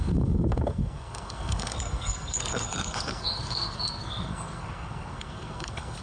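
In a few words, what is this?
microphone wind noise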